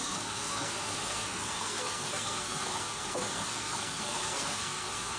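Steady low hiss, with one short click about three and a half seconds in.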